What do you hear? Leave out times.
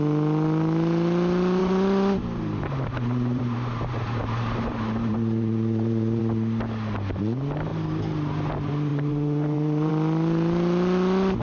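Ford AU Falcon's 4.0-litre inline-six exhaust, through extractors and a 2.5-inch cat-back with a centre muffler, under hard acceleration. The revs climb.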